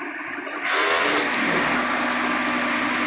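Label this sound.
motor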